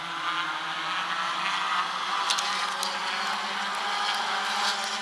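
A pack of four-cylinder compact race cars running laps on an oval track, their engines blending into a steady drone.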